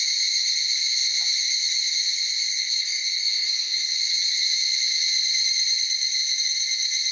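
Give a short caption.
Higurashi (evening cicada) calling up close, a loud high, hissy trill.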